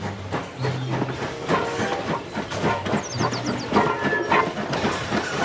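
Small steam tank locomotive passing with a passenger coach: a steady run of exhaust chuffs and clanking wheel clatter on the rails.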